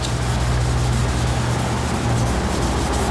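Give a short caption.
Shop power tools running in three short takes, the first with a steady motor hum and a few clicks.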